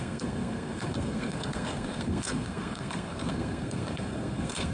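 Light, irregular clicks and ticks of thin nail transfer foil being pressed down and pulled up off a plastic practice nail, with a louder click about halfway through and another near the end.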